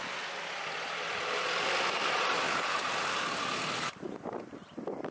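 Road and running noise of a truck on the move, swelling a little about one and a half seconds in. It cuts off abruptly about three and a half seconds in, and a few light knocks follow.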